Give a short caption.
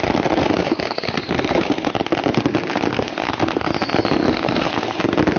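Consumer fireworks going off in a continuous barrage: dense rapid crackling and popping of firecrackers and small bursts, with several short whistles falling in pitch scattered through.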